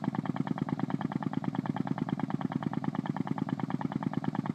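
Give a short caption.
The 65 mm prototype machine running steadily, with a rapid, even pulsing beat that does not change.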